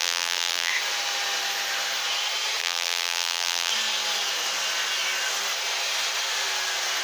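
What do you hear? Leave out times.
Corded Stihl MSE electric chainsaw running and cutting into a wood block, its motor pitch wavering as the chain bites and eases.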